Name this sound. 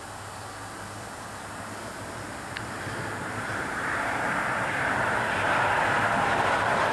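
RC plane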